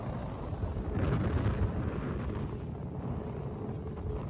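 Speedboat under way: wind buffeting the microphone and water rushing along the hull, with the outboard motor faint underneath. The rush swells about a second in and again near the end.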